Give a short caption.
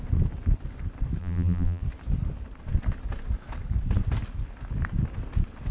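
Mountain bike riding fast down a dirt singletrack: tyres rumbling over the dirt with quick irregular knocks and rattles of the bike over bumps, and wind buffeting the helmet-mounted microphone.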